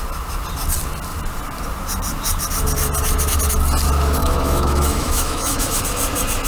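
Pencil scratching on paper in short, repeated strokes as lines are drawn. A low background rumble swells from about two and a half seconds in.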